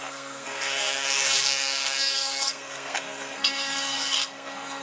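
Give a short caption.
Combination jointer-planer running with a steady motor hum, its cutter head shaving boards fed across it: a hissing cutting noise that rises and falls as the wood passes over, with a few sharp clicks.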